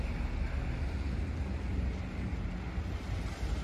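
Steady street noise of cars on a wet, slushy road, tyres hissing, with wind rumbling on the microphone.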